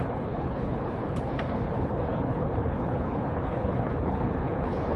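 Steady drone of airplane cabin noise, the engines and rushing air heard from inside the passenger cabin, with a short click just after the start.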